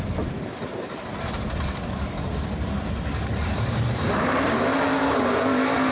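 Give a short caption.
An old-school drag car's engine rumbles roughly.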